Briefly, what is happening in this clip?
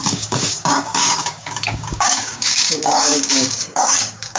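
Metal spoon stirring and scraping urad dal and cumin roasting in oil in a steel kadai, with frequent clicks and a light sizzle.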